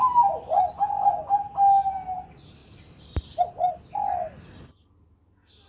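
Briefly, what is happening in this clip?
Zebra dove (Bangkok-bred perkutut) cooing: four phrases, each a rising opening note running into a fast string of short coos, with a few separate short coos in the pauses between. Faint high chirps sound at the same time.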